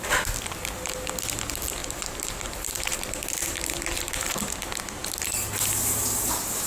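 Plastic snack wrapper crinkling and crackling as it is crumpled and folded in the hands, a rapid run of small crackles that stops about five and a half seconds in.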